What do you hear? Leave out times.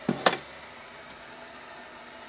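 Sangmutan 1100 W DC spindle motor on a mini mill running steadily at low speed with a hum.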